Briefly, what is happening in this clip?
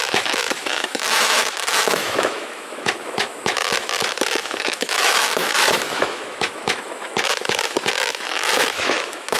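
A 500 gram consumer fireworks cake, the Shogun 'Over Reaction' 30-shot, firing its shots in quick succession. Launch thumps and shell bursts are mixed with dense crackling.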